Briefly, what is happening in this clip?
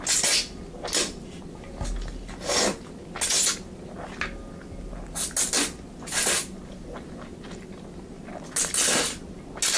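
Chilled ramen noodles slurped in about a dozen short, loud slurps, with chewing in the quieter gaps between.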